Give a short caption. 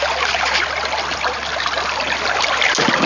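A shallow creek runs steadily over a gravel and pebble bed. Now and then there are sharp splashes and knocks from wading boots and hands moving the stones in the water.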